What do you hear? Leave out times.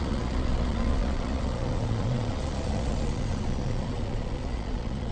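CrossCountry Class 170 Turbostar diesel multiple unit moving through the platform, its underfloor diesel engines running with a steady low hum over the rumble of the train, easing off slightly as it leaves.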